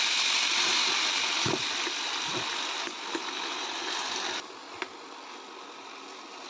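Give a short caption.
Tomatoes and onion frying in hot oil in a kadai.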